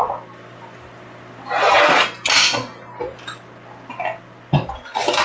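Shrink-wrapped cardboard trading-card boxes being handled: plastic wrap rustling and boxes sliding, in two noisy bursts, the loudest about one and a half seconds in and another about five seconds in.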